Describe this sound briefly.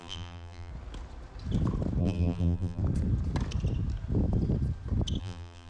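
Tennis rally.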